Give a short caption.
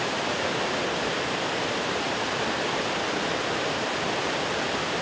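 The Reichenbach Falls' mountain torrent rushing over rock cascades into a pool: a loud, steady wash of falling water.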